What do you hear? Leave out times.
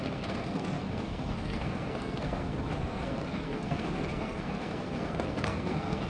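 Steady street noise heard while walking along a pedestrian shopping street, with indistinct voices of passers-by.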